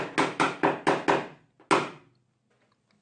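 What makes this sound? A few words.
knockdown punch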